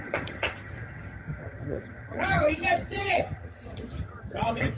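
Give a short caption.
Several voices shouting across an open football pitch: calls between players and from the touchline.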